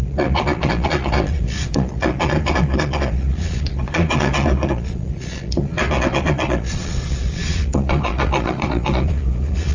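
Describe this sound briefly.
A coin scraping the coating off a scratch-off lottery ticket: runs of quick rasping strokes broken by short pauses.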